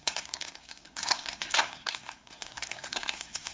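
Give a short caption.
Plastic wrapper of a Pokémon card booster pack being torn open and crinkled.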